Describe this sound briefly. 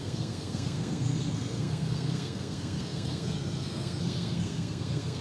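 Outdoor background noise: a steady low hum with faint, scattered bird chirps.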